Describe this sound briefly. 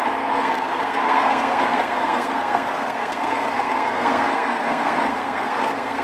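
Cabin noise of a Eurostar Italia train running at speed: a steady rushing hum inside the passenger carriage.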